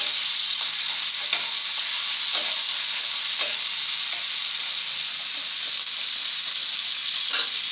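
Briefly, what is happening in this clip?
Vegetables sizzling in oil in a frying pan, with a steady hiss. They are stirred by hand.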